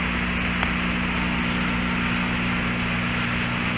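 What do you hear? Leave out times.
Steady hiss and hum of the Apollo air-to-ground radio channel between transmissions.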